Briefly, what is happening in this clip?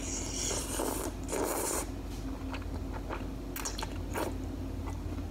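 A person slurping spicy chicken ramen noodles off a fork.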